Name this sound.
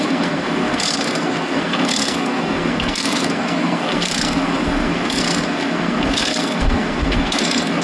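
ratchet wrench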